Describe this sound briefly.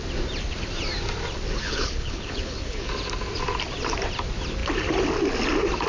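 Blue Marlin Big Shot barbel caller rod (roepstok) plunged and drawn through the water again and again, making irregular splashing, gulping water sounds meant to call sharptooth catfish.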